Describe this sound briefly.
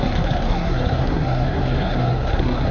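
Truck engine running steadily, driving the hydraulics of an Amco Veba knuckle-boom crane as the boom is worked by remote control.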